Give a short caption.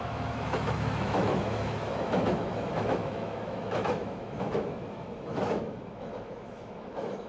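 Diesel railcar passing, its wheels clacking over the rail joints in a regular rhythm.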